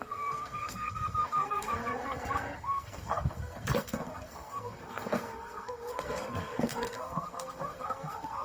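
A flock of caged laying hens clucking continuously, many calls overlapping, with a few sharp knocks, the loudest about four seconds in.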